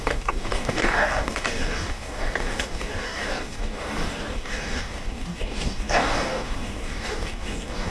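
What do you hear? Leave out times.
Mountain bike ridden over a dirt forest trail.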